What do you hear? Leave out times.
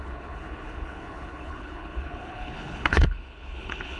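Airflow buffeting the microphone during a paraglider flight: a steady low rumble of wind.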